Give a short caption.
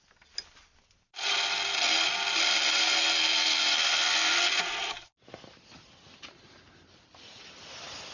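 Bench drill press boring into a laminated wooden disc.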